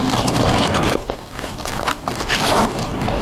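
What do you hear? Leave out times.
Plastic shrink wrap crinkling and tearing as it is peeled off a boxed disc set, with scattered clicks and a few knocks from handling.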